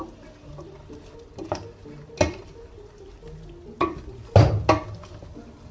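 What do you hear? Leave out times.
Wooden spoon stirring and turning a thick tomato and meat stew in a stainless steel pot, knocking against the pot in scattered sharp clacks.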